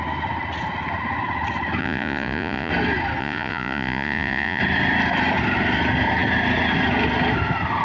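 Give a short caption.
Small engine of a CNG auto-rickshaw running under load as the three-wheeler churns through deep mud.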